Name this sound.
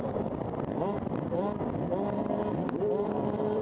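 motorcycle engines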